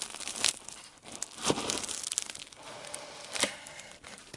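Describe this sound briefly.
Kitchen knife sawing through the flaky crust of a baked apple turnover on a wooden cutting board.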